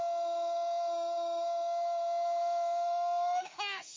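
A radio football commentator's long drawn-out goal cry ("¡Gooool!"), held loud on one steady pitch, breaking off about three and a half seconds in into short shouted calls.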